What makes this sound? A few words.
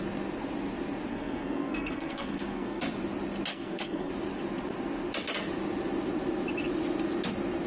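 appliance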